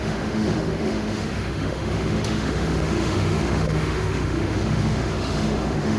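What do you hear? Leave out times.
Steady machine hum under a constant wash of noise, with a couple of faint clicks.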